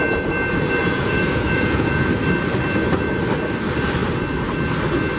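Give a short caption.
Autorack freight cars rolling past at speed: a steady rumble and clatter of wheels on rail.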